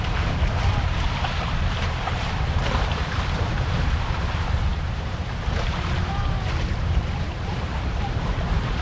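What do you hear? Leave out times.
Wind buffeting the microphone in a steady low rumble, over seawater washing against the rock breakwater.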